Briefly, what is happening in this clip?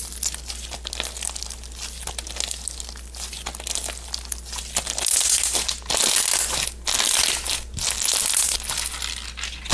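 White slime studded with small blue beads being poked, stretched and squeezed by hand, giving a run of small crackling clicks and pops.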